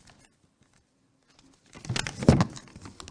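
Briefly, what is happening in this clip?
Low steady hum with a few soft clicks.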